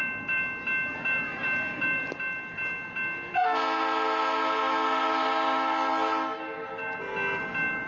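Approaching diesel locomotive's air horn sounding one long blast of about three seconds, then a short toot, over a bell ringing in a steady rhythm, roughly three strokes every two seconds.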